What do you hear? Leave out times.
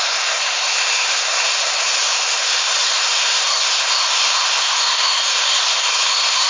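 Tornado Spheres, two steel ball bearings welded together, spinning at very high speed on a glass makeup mirror. They make a steady, high, many-toned whirring whine that slowly falls in pitch as the spin winds down.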